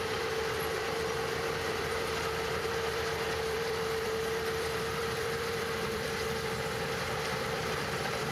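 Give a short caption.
Claas Lexion 760 combine harvester running while cutting rice.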